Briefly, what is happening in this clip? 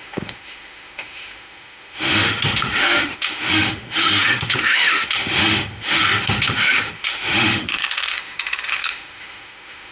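Viper 650 robot arm moving in quick runs of motion, its drive noise mixed with sharp clicks of plastic poker chips being picked up and set onto stacks.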